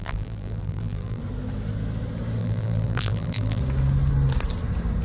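A vehicle passing on the street: a low engine hum builds to its loudest about four and a half seconds in, then falls away, with a few light clicks of footsteps.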